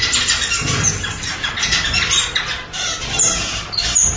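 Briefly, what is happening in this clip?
Tricolored parrot finches calling: a busy run of short, high chirps.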